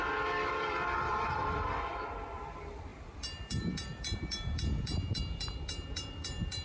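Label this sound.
train horn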